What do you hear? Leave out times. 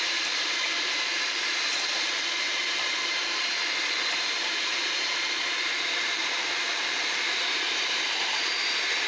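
Electric hand mixer running steadily at one speed, its beaters whisking raw eggs to a froth in a glass bowl.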